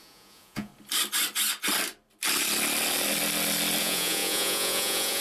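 Cordless drill driving a screw down through plywood platform boards into the floor: a few short trigger bursts to start the screw, then one long steady run of about four seconds that stops near the end.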